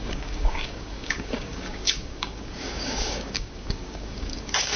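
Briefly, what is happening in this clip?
Close-miked wet eating sounds: chewing and lip smacking on duck curry and rice, with irregular sticky clicks and squelches from fingers mixing rice into the gravy.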